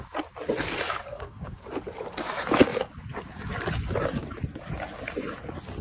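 Hippopotamus chewing a mouthful of bell peppers: irregular, wet crunching and smacking.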